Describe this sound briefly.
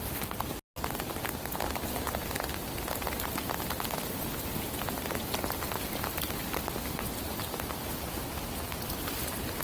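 Steady rain falling, with many sharp individual raindrop ticks scattered through it.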